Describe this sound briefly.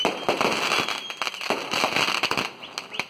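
Firecrackers bursting in a rapid, irregular run of sharp bangs.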